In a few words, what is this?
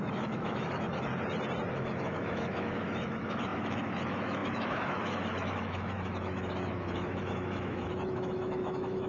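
gunfire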